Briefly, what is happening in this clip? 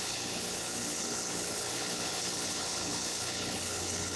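Pressure washer jet spraying against a boat hull: a steady hiss of water with a constant hum underneath.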